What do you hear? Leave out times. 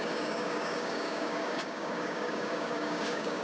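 Heavy diesel engines of a tracked road paver and a tipper truck running steadily: an even drone with several held tones, broken only by a few light knocks.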